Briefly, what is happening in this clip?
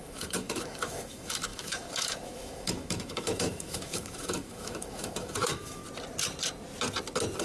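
Screwdriver clicking and scraping against the screw terminals of a variable frequency drive as its wires are loosened, in irregular small clicks and ticks.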